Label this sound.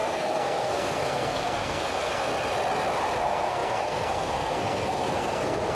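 freight train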